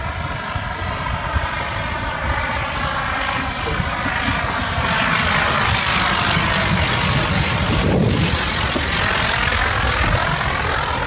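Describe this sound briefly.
Single-engine propeller floatplane flying low overhead.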